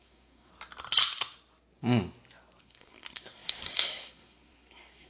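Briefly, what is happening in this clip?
Close-miked eating of stir-fried crab: scattered sharp cracks and crunches of shell, tearing, chewing and sucking of the meat.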